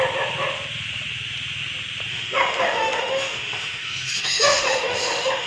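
An animal calling three times, each call about a second long and roughly two seconds apart, over a steady high hiss.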